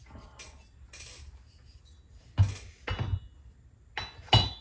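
Light metal clinks and taps as a chainsaw cylinder is handled and fitted down over the piston onto the saw: a few faint ticks, then sharper clinks with a brief high ring in the second half, the loudest about four and a half seconds in.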